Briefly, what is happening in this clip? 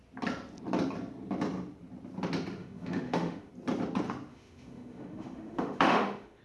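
Indistinct speech broken by knocks.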